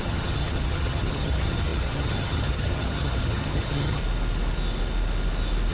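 Crickets trilling steadily: a high, evenly pulsed trill, with a few faint ticks.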